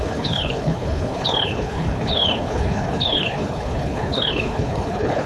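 An animal calling faintly: five short chirps, each sliding downward in pitch, about a second apart, over a low steady background rumble.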